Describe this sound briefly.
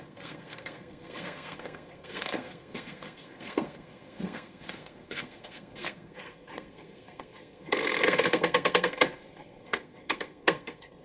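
Mechanical alarm clock ticking faintly.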